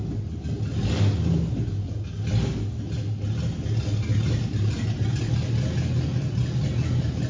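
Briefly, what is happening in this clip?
Freshly rebuilt Mercury 305 marine small-block Chevy V8 running on a test stand during its first start-up and tune. Its speed rises and falls several times as the carburetor throttle is worked by hand.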